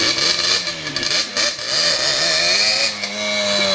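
Yamaha Banshee ATV's two-stroke twin engine revving, its pitch rising and falling unevenly, then holding a steadier note near the end.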